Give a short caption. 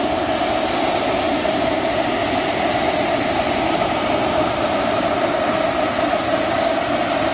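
AV-8B Harrier II Plus's Rolls-Royce Pegasus turbofan running at high thrust during slow, jet-borne flight and hover. It makes a loud, steady jet noise with a strong droning tone and does not rise or fall.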